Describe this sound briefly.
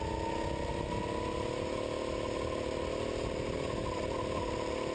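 Go-kart engine heard from a camera mounted on the kart, running hard through a lap. Its pitch climbs and sags with the track.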